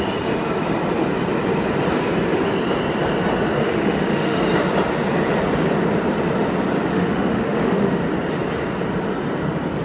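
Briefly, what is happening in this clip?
R160A subway train pulling out.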